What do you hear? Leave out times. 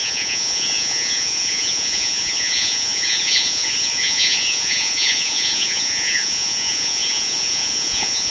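Wild birds chirping and calling in scattered bursts over a steady high-pitched insect drone.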